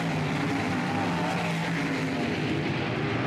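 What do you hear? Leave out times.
A field of 360 sprint cars racing around a dirt oval, their V8 engines at full throttle. Many engines overlap in one loud, steady drone, with pitches rising and falling as cars come past and run down the straights.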